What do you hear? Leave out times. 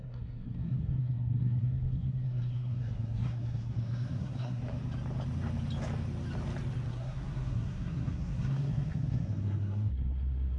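A 4x4's engine running at low speed under load as it crawls over an off-road obstacle, its note rising and falling with the throttle, with scattered knocks.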